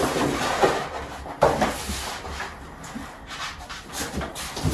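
Pasted lining paper rustling as hands slide and press it against the wall, with a sharper rustle about one and a half seconds in.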